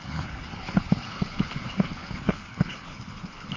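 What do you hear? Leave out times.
Riding noise from a camera on a moving e-bike.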